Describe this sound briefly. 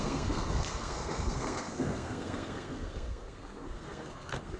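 Wind buffeting the microphone over the wash of surf on the shore.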